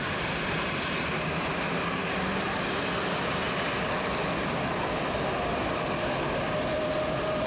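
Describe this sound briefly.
Swiss Boeing 777-300ER's twin GE90 turbofans at takeoff thrust: a steady, loud jet roar with a whine on top.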